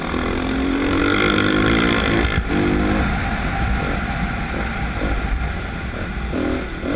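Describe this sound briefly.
Dirt bike engine running under load on a gravel trail, revving up and down as the throttle opens and closes.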